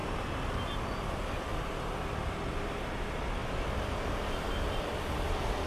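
Wind buffeting the microphone, mixed with the single-cylinder engine of a KTM Duke 200 and the surrounding traffic, as the bike rides steadily at about 40 to 50 km/h.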